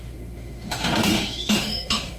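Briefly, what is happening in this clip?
Instant Pot pressure-cooker lid being twisted loose and lifted off, the pressure already released.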